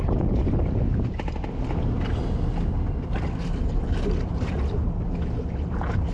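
Steady low rumble of wind buffeting the microphone on a small boat on choppy water, with light crinkling and clicking as a small cardboard packet is opened by hand from about one and a half seconds in.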